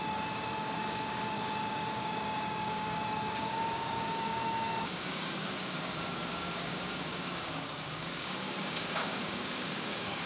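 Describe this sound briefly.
Auger piling rig drilling: its engine and hydraulic rotary drive run with a steady hum and a higher whine that shifts pitch a few times.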